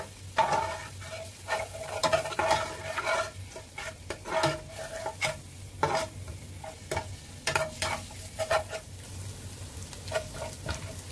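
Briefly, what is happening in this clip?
Metal spoon scraping and knocking against a metal stockpot while stirring minced garlic frying in oil, with a quiet sizzle underneath.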